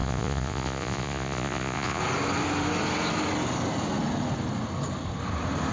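Large truck engine running amid road traffic noise, with a steady low engine hum under a dense roar of traffic.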